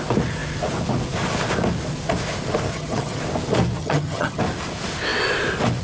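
Scattered light knocks and clicks on wood and a rustle of cloth as a person moves about and sits down on a wooden bed, against a low room hum.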